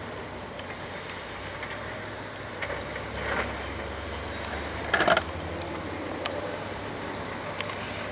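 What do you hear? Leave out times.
Heavy demolition machinery running steadily out of sight, a low engine rumble with a few metallic clanks.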